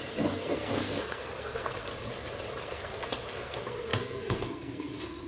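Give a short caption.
Egusi soup simmering in a stainless steel pot, a steady soft bubbling hiss.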